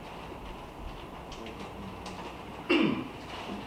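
Scattered light clicks of typing on a laptop keyboard, with one brief loud sound that falls in pitch about three seconds in.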